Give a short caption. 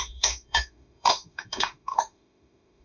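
Metal spoon clinking and scraping against a ceramic bowl while stirring a sauce: irregular light clicks in small clusters.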